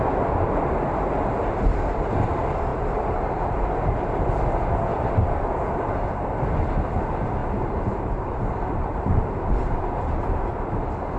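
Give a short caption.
R62A subway train running between stations, heard from inside the car: a steady rumble of wheels on rail with some clickety-clack.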